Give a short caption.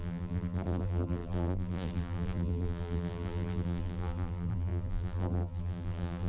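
Heavy wind buffeting a helmet-mounted camera's microphone as a mountain bike descends a gravel trail at speed.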